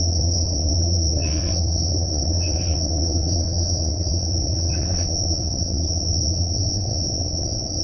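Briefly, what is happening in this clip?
Steady high-pitched chorus of night insects.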